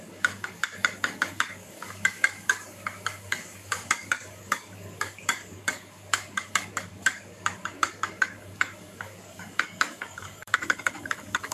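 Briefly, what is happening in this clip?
Metal spoon beating raw eggs in a ceramic bowl.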